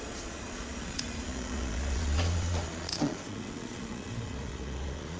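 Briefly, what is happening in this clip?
Electric sewing machine running as a seam is sewn.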